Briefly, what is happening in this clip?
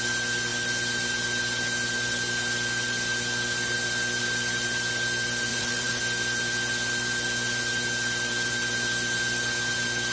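Steady electrical mains hum with a faint high whine and hiss, unchanging throughout, with no other sound.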